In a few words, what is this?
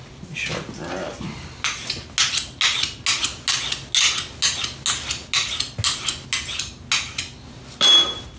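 knife sharpener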